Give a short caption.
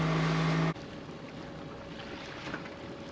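Small boat's outboard motor running under way, with water and wind rushing past the hull.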